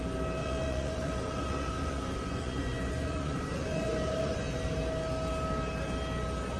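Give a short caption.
Steady rumble inside an airport apron passenger bus.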